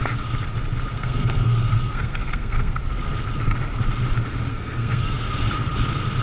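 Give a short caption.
Mountain bike riding down a dirt trail: wind rumbling on the camera microphone, with a steady high buzz and scattered knocks and rattles.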